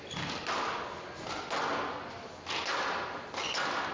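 A squash rally: the ball is struck by racquets and smacks off the court walls several times, each hit ringing on in the enclosed court. A few short high squeaks, typical of court shoes on the floor, come between the hits.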